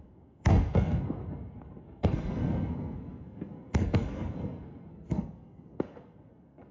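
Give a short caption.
A Sony Fireworks '21st Century' 24-shot cake firing aerial shells: about a dozen sharp bursts, some in quick pairs, each one trailing off.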